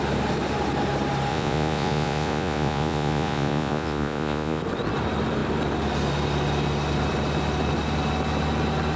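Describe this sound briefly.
A car's engine and tyre noise while driving.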